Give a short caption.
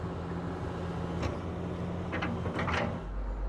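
Hydraulic excavator's diesel engine running steadily, with a few sharp knocks.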